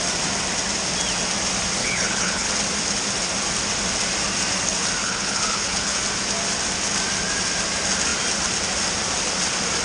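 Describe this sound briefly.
Indoor water park din: a steady rush of running and splashing water with a low hum under it, and the faint chatter and shouts of a crowd mixed in.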